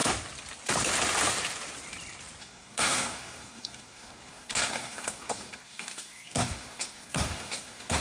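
About seven sharp chopping knocks, irregularly spaced, at the base of a bamboo clump, some followed by a brief rustle of dry bamboo and leaves.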